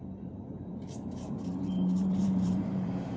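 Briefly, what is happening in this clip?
Small plastic-bristle brush scrubbing the metal base of a gas stove burner in short scratchy strokes.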